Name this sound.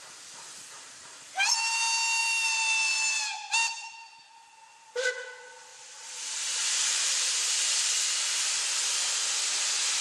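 steam locomotive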